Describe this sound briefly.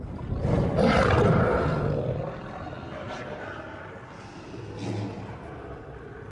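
A pack of wolves growling in the dark, in three loud bursts.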